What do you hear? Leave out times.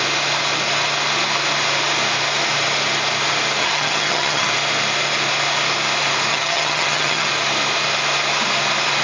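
Sieg X3 benchtop CNC milling machine running steadily.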